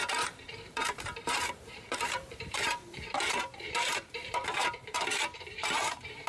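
Slow, uneven footsteps and walking-stick taps scuffing on a gritty paved yard, about two scrapes a second.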